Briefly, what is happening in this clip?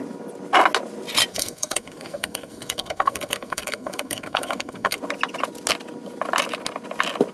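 Metal tools and small steel injection-pump fittings clinking, rattling and scraping on a steel workbench in irregular short bursts as the fittings are taken off an old diesel injection pump.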